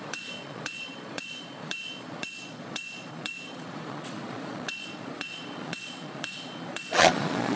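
Hand hammer forging a hot 80CrV2 steel chef's knife blank on an anvil, about two even blows a second, each with a short metallic ring. The blows pause briefly once. Near the end comes one loud clank, then the steady roar of the forge.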